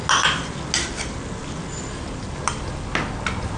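Several sharp clinks and knocks as a bowl and a slotted steel spoon strike a kadai while mashed boiled moong dal is tipped into the pan, the loudest about three quarters of half a second in. A faint low hum lies underneath.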